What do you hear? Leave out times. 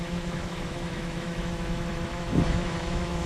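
Autel EVO Lite+ quadcopter hovering, its propellers giving a steady hum while it struggles a little against gusty wind. Wind rumbles unevenly on the microphone underneath.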